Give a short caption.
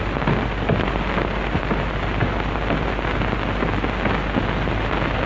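Hiss and crackle of a worn old optical film soundtrack, with scattered faint clicks.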